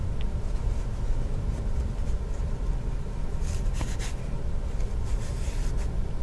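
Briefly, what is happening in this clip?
Soft, brief swishes of yarn being drawn through crocheted stitches as a seam is sewn with a tapestry needle, a few times over a low steady hum.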